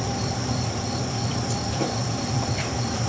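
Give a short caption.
Steady room background: a low electrical hum with a faint, constant high-pitched whine, and a few soft ticks.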